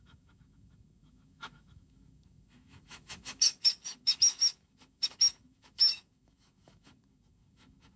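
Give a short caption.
Small black dog panting.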